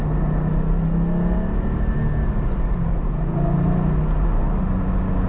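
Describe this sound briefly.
Porsche 718 GT4's flat-six engine heard from inside the cabin over road noise on a wet surface.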